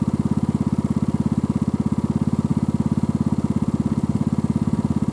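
Small vehicle engine idling steadily, with an even, rapid pulse.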